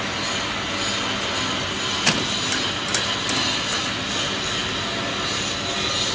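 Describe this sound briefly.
Steady hum and hiss of factory machinery in a wire-mesh workshop.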